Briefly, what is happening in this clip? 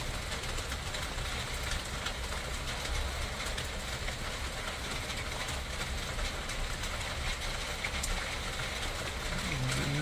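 Steady rain falling.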